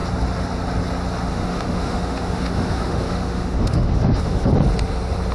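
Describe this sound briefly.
Pontoon boat's outboard motor running steadily under way, with wind buffeting the microphone and water washing past the hull.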